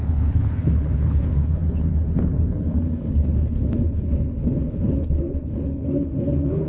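Steady low rumble of wind buffeting a handlebar-mounted camera's microphone, with tyre noise on asphalt, as a bicycle rolls along a street.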